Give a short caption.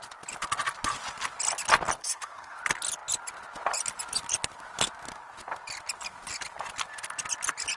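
Greenlee hydraulic pipe bender being pumped by hand: the pump handle and linkage squeak and click with each stroke, with scattered sharp metal taps and creaks as the pipe is put under load.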